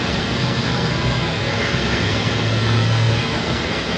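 Jet airliner engines running at low power, a steady rushing noise over a low hum that swells and fades.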